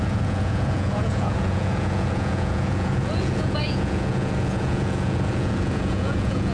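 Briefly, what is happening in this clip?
Steady drone of a vehicle's engine and road noise heard from inside the cabin while driving, a constant low hum.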